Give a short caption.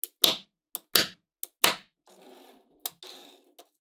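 Magnetic balls clicking as strips and blocks of them snap onto a slab of balls. A few light clicks come first.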